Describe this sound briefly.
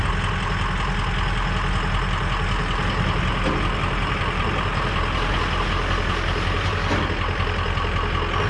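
Truck engine running steadily under a constant drone.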